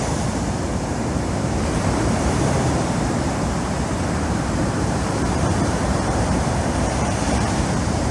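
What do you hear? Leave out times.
Ocean surf breaking and washing up onto a sandy beach: a continuous rush of water that gently swells and eases.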